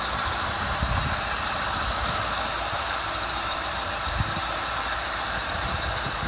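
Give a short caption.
Scania 730 truck's V8 diesel engine idling steadily.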